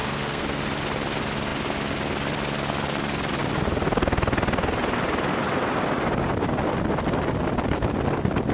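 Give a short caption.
Helicopter running, with a steady rotor hum and a high turbine whine.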